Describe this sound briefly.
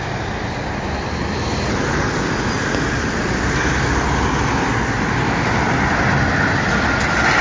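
Heavy road traffic: diesel lorries, cars and vans passing close by, a continuous mix of engine noise and tyre noise.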